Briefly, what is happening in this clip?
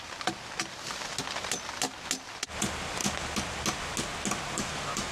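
Claw hammer driving steel nails into an elm log.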